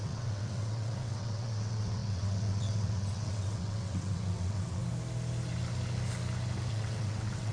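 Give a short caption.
Steady low mechanical hum of a running engine or motor, even and unbroken, with a few faint ticks over it.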